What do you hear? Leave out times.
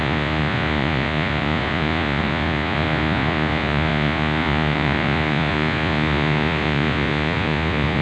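Water pouring through the open spillway gates of a dam: a loud, steady rush of water.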